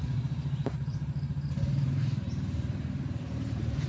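A small engine running steadily close by: a low, even rumble with a fast regular pulse, and a single brief click about a second in.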